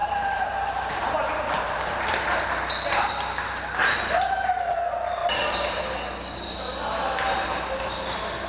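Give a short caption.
Live sound of an indoor basketball game: a basketball bouncing on the hardwood court, with scattered short calls and shouts from the players, echoing in the large hall.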